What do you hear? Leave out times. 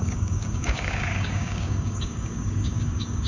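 Steady high-pitched drone of summer insects, over a low rumble.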